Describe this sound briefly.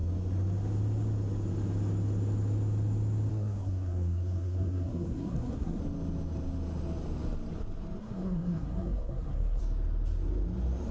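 Cummins ISL diesel engine of a 2006 Orion VII bus running loudly.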